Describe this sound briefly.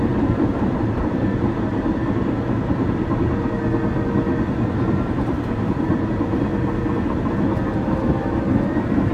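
Caterpillar D6 bulldozer working under load: steady diesel engine drone with a whine that dips and rises in pitch, over the rattle of the running gear.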